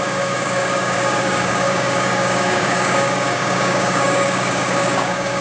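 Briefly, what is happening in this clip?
Forklift's four-cylinder spark-ignition engine idling steadily.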